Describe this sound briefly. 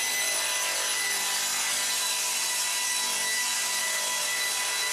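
Table saw ripping a pine 2x8 lengthwise: the blade's steady cutting noise over the motor's whine.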